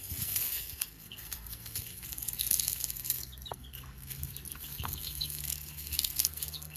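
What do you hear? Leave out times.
Baby chicks peeping in short, high chirps now and then, with dry crackling and rustling of garlic stalks being handled, over a low steady hum.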